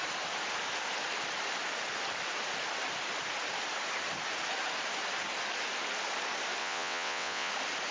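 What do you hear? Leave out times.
Waterfall: falling water rushing in a loud, steady roar of white noise.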